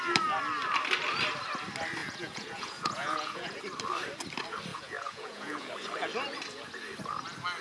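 Footballers' voices calling and shouting to each other on an open training pitch, opening with one long call that falls in pitch, over a background of overlapping voices. A few short knocks of balls being kicked.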